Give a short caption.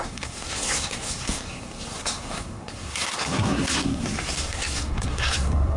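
Sheets of paper rustling in short bursts as they are leafed through and turned over.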